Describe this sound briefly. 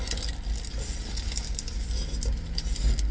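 A person eating a chicken chilli wrap: chewing and small crinkles from its paper wrapper.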